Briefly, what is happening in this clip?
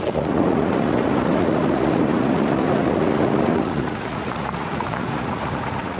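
Wind buffeting the microphone of a moving car, with tyre noise from a gravel road.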